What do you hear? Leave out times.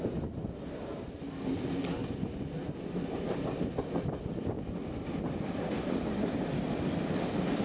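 Carriage wheels of a steam-hauled passenger train rolling and clattering over pointwork at low speed, heard from an open carriage window, with a dense rumble and many short knocks.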